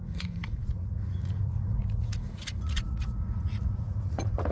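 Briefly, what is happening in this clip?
Steel combination wrenches clinking against each other and against the metal ball-joint ends of an adjustable sway bar link as its nuts are tightened by hand, with irregular sharp metallic clicks throughout. A steady low hum runs underneath.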